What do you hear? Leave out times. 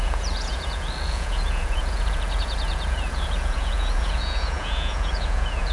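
2M62 twin-section diesel locomotive's two-stroke V12 diesel engines rumbling as it approaches at the head of a loaded freight train, getting slightly louder. Birds chirp throughout.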